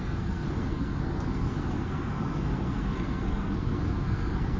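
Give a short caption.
Steady low rumble of a car's tyres and engine heard from inside the cabin while cruising on a motorway, with a faint even hum.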